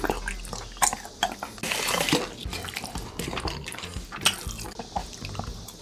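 Close-miked eating sounds: a ladle stirring and scooping thick tteokbokki sauce with wet clicks and sloshes, mixed with chewing of rice cakes.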